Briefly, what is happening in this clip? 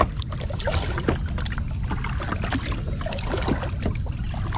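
Lake water lapping and splashing against the plastic hull of a Moken 12.5 sit-on-top kayak in many small, irregular slaps, over a low steady rumble.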